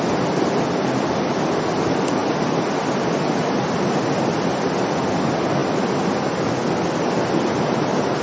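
Steady rush of flowing water in a rocky mountain river, the upper east branch of the Ōi River.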